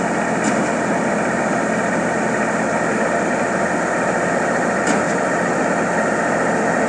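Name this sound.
machinery engine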